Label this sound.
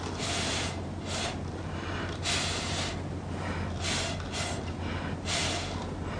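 breath blowing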